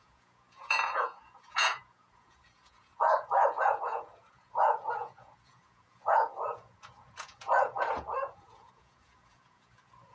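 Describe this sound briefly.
A dog barking repeatedly, in short irregular bouts of one to several barks with pauses between.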